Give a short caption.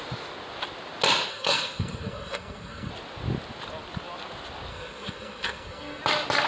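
Paintball fire.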